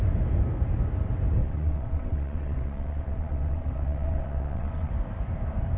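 Steady airport apron noise: a low rumble with a faint steady whine.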